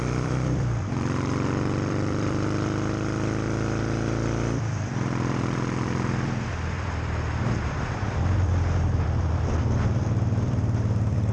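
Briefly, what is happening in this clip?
Harley-Davidson Fat Boy's 1340 cc Evolution V-twin running under way, rising in pitch as the bike accelerates and dropping at several gear changes.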